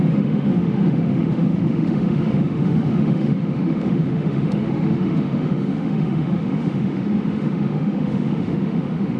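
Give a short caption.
Airbus A320 cabin noise on the landing rollout.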